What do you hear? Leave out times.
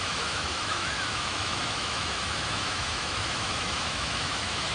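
Tac Tình waterfall: a steady rush of falling water.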